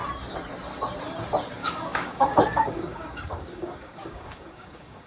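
Chickens clucking faintly in the background, with short scattered clucks.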